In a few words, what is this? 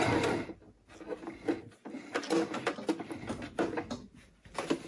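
sewing machine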